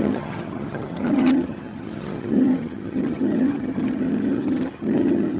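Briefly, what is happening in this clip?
Beta 250RR dirt bike engine revving up and down, its pitch rising and falling constantly as the throttle is worked over the trail, with scattered knocks and clatter from the bike over rough ground.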